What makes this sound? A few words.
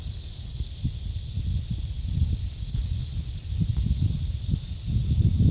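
northern cardinal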